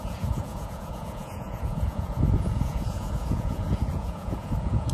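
Colour pencil shading on paper: quick, irregular back-and-forth rubbing strokes.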